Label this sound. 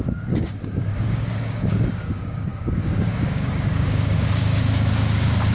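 truck engine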